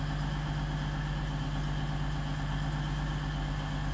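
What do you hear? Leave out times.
A standing train idling with a steady hum from its engine or traction equipment, unchanging throughout.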